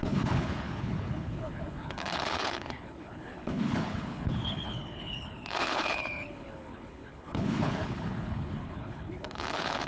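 Aerial fireworks shells bursting, four sharp bangs at uneven intervals. Between the bangs come short bursts of hiss, and a thin whistle falls slowly in pitch partway through.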